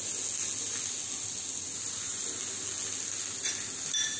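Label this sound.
glass plate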